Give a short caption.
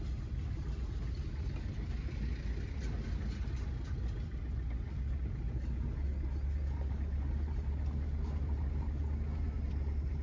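Steady low rumble of a Toyota Hilux pickup's engine and tyres on a rough, stony road, heard from inside the cab.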